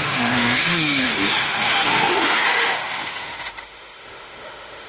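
Enduro dirt bike engine revving hard, its pitch rising and falling in quick blips. The engine sound drops away sharply about three seconds in.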